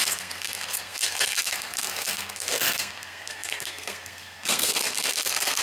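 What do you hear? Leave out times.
Thin plastic Lego parts bag crinkling and tearing open, with small hard plastic Lego Technic track links clicking and clattering out of it onto a wooden table.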